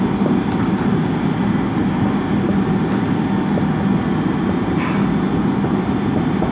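Marker pen drawing on a whiteboard in faint short strokes, over a steady low background hum.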